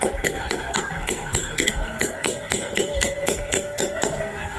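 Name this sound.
hammer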